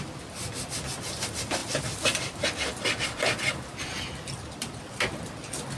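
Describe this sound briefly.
Knife cutting cured meat on a wooden cutting board: faint, scattered scrapes and taps of the blade on the wood.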